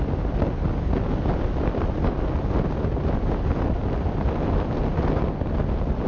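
Wind buffeting the microphone of a camera on a moving vehicle, over a steady low rumble of road noise.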